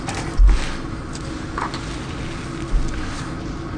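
Two deep thuds from a heavy punching bag, a loud one just over half a second in and a softer one near three seconds, over a low steady hum.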